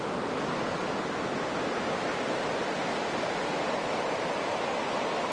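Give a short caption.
Pacific Ocean surf breaking and washing up a sandy beach, a steady rush of water.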